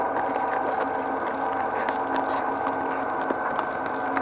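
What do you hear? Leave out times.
Twin-shaft shredder running under load, its motor and gearbox giving a steady whine while the cutter discs chew through snake plant leaves.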